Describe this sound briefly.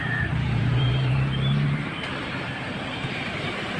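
City road traffic.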